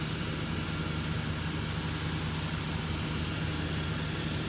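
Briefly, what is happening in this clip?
Vehicle engine idling while the vehicle stands still, heard from inside the cabin as a steady low hum.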